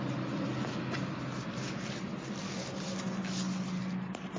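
Steady low hum inside a car cabin, with light rustling and handling noise and one sharp click about four seconds in.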